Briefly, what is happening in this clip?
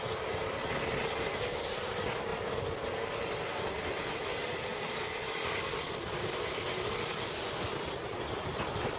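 Twin-turbo 572 cubic inch big-block V8 of a 1969 Camaro.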